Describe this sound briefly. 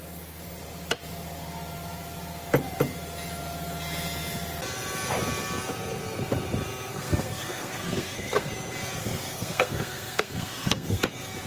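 Hammer blows on wood.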